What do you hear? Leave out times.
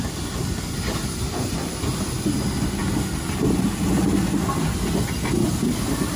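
Nickel Plate Road 765, a 2-8-4 Berkshire steam locomotive, moving slowly with its passenger cars: a steady rumble of wheels on rail with hissing steam.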